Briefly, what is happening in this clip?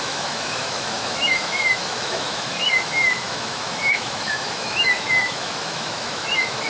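Chorister Robin-chat parent calling near its nest while carrying food for nestlings.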